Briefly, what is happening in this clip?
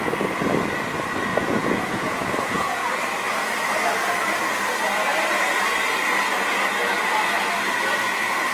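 Steady background noise.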